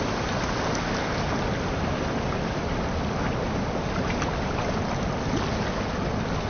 Pedras da Ponta Norte da praia da Lagoinha, Ubatuba - SP, 11680-000, Brasil - Praia da Lagoinha - Pedras da Ponta Norte
Recording performed on the stones of the northern tip of Lagoinha beach. Near the mouth of the river Lagoinha and the beginning of the trail to the beach of Bonete. A TASCAM DR 05 digital recorder was used. Cloudy day with high tide.